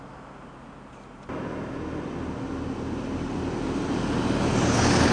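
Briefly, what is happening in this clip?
Road vehicles passing on a highway, tyre and engine noise swelling and fading as each goes by.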